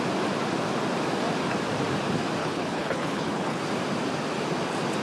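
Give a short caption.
Steady rush of ocean surf breaking and washing over rocks along the shore.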